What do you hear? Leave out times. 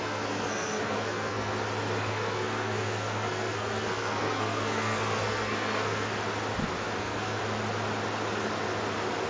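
Steady room noise: an even hiss over a constant low hum, like a fan or air-conditioning unit running.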